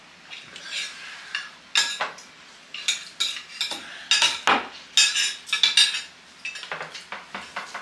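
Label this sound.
cutlery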